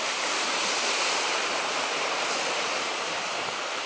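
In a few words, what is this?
surf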